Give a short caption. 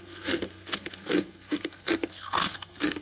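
Hard clear ice crunched between the teeth close to the microphone.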